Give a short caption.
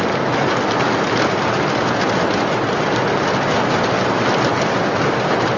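Steady rain falling on window glass: an even hiss dotted with many small drop ticks.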